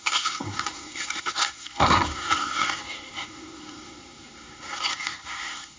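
Handling noise from a small cardboard spark-plug box being opened: rustling and light clicks, with one louder knock about two seconds in.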